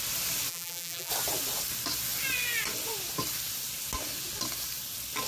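Meat and chilli stir-frying in a large wok: a steady sizzle, with a metal ladle scraping through the food and clinking sharply against the wok several times.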